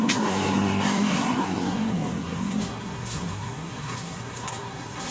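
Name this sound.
vehicle engine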